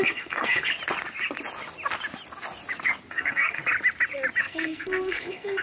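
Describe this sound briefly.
Chickens clucking, with ducks among them.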